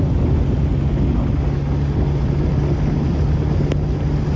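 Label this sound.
outboard motor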